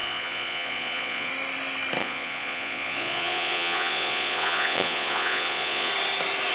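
Electric hand mixer whirring steadily as its beaters whip chilled cream in a ceramic bowl; about two and a half seconds in its pitch rises and holds at a higher speed, with a couple of faint clicks.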